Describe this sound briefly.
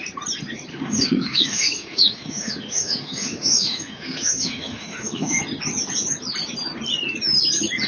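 A flock of house sparrows chirping continuously, with many short high chirps overlapping one another.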